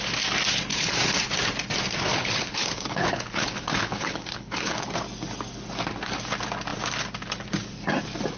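Newspaper rustling and crinkling as it is handled, with many irregular small crackles.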